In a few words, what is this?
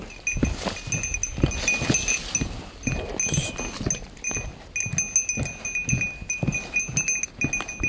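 footsteps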